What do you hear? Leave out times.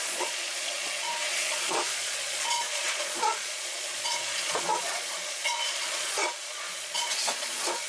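A metal spoon stirring and scraping food frying in a metal pan, with a steady sizzle and frequent clinks of the spoon against the pan.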